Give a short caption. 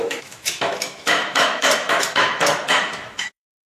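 Electric hand drill boring into a wooden door for a lock fitting, running in three bursts with its pitch shifting under load.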